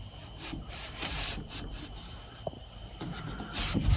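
Quarter-inch Lexan window panel, its edges wrapped in soft Velcro, sliding in an aluminium H-mold channel: a faint, soft rubbing with a small click a little after the middle. The Velcro wrap keeps it quiet.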